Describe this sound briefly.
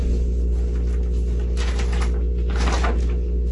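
Paper pages being turned by hand: a few soft rustling swishes.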